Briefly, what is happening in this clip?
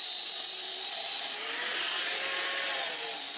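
Electric angle grinder with a flap disc grinding a steel knife blade. It gives a steady high whine that wavers in pitch a few times, with stretches of harsher grinding noise.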